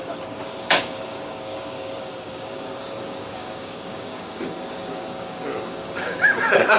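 A steady machine hum of a few high tones, a sharp click about half a second in, then a man's voice breaking in loudly near the end.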